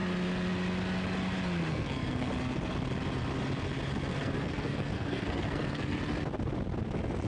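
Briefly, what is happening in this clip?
Engine of a Stinger-class dirt-track race car heard from inside the cockpit, running hard around the oval. Its pitch climbs and falls back a few times, over a steady rush of wind and road noise.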